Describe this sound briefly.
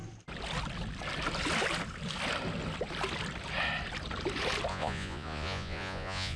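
Torqeedo Ultralight electric kayak motor running steadily under power, with water rushing along the hull, as the kayak is driven toward a hooked fish to recover line.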